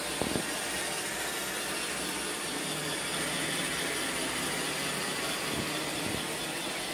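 iRobot Roomba 690 robot vacuum cleaning carpet: a steady whir of its vacuum motor and brushes, with a few faint clicks, easing off slightly near the end.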